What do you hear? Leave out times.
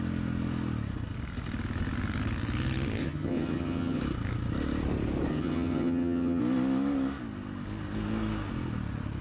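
Dirt bike engine heard from the rider's seat, revving up and falling back repeatedly as the bike is ridden hard along a muddy, rutted track.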